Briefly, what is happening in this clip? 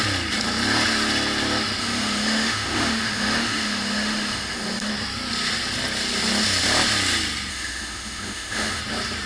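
ATV engine running as it is ridden, the revs rising and falling again and again with the throttle.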